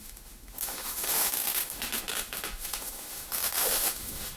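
Plastic shrink-wrap film being peeled off a box and crumpled, a run of irregular crinkling rustles that picks up about a second in.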